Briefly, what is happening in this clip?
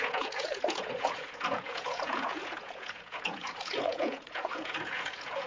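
Juice sloshing and splashing as it is stirred with a long metal spoon in a large steel tub, with the spoon now and then scraping the metal.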